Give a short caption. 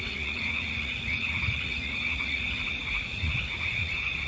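A chorus of frogs calling continuously in a dense, steady trill, over a low rumble.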